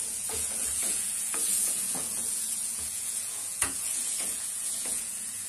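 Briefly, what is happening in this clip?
Chicken and moringa curry sizzling in a metal karahi as it is stirred, a steady high hiss with a spoon scraping and knocking against the pan now and then. The sizzle comes from the oil the cooked-down curry has released.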